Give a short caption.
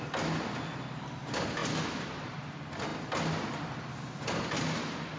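Automatic gabion mesh machine, which weaves hexagonal wire netting, running.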